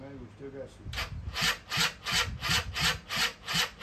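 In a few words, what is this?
ATV engine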